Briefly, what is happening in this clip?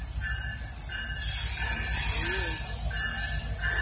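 Diesel locomotive of a freight train approaching, its low engine rumble growing steadily louder.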